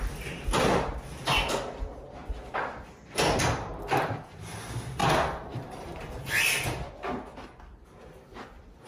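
A string of sharp knocks and clacks, the loudest about half a second in, the rest coming every second or so.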